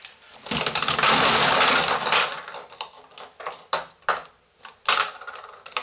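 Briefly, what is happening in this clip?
Empty lotion jars being taken out of a cardboard box and set down on a table.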